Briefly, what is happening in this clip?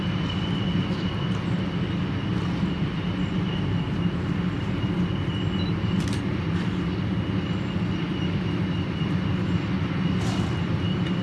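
Tank cars of a loaded oil train rolling past with a steady low rumble of wheels on rail.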